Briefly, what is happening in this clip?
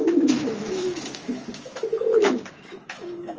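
A flock of domestic pigeons cooing, many low coos overlapping without a break, with a few short rustling noises among them.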